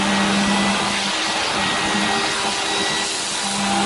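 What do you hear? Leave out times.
Small CNC router with a 300 W spindle motor milling white plastic sheet, with a vacuum hose drawing off the chips.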